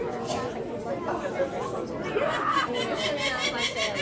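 Overlapping chatter of several people in a large room. Near the end, a rapid, evenly repeated high-pitched sound joins in.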